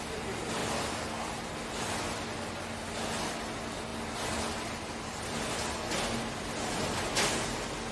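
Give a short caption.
Steady, evenly pulsing noise with a constant low hum, as of machinery in a factory hall.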